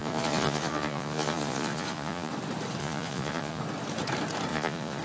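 Ride-on miniature train running along its track: a steady rumble with frequent irregular clicks and clatter of the wheels on the rails.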